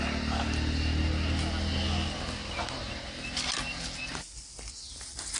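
A vehicle engine hums steadily for the first couple of seconds and then fades. After it come scattered clicks and rustles of a fish being handled and dropped into a nylon mesh keepnet among leaves, the sharpest click a little before four seconds in.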